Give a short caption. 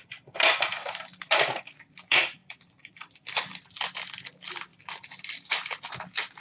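Hands tearing open a cardboard trading-card box and handling the packaging and its tin: irregular tearing, crinkling and rustling with scattered clicks, in short bursts.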